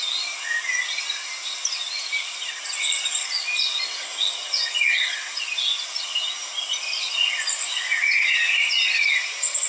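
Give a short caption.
Many small birds chirping and calling in quick, irregular short notes over a steady background hiss.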